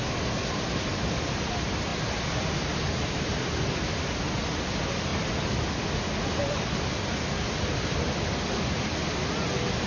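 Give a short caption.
Steady rushing of the HSBC Rain Vortex, a 40-metre indoor waterfall pouring from the roof into a basin, with faint voices of onlookers underneath.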